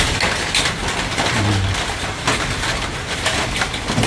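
Wall light switch being flicked: three sharp clicks within the first second, with fainter ticks later, as the toilet block's light comes on.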